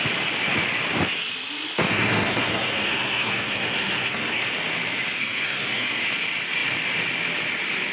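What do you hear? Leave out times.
Handheld electric angle grinder cutting a chase into a brick wall with a cutting disc: a steady, loud grinding hiss over a high motor whine.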